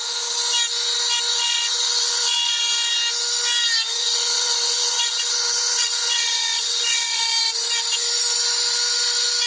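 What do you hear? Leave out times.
Small handheld electric grinder with an engraving bit cutting lines into a stone slab: a steady high-pitched motor whine over a gritty grinding hiss.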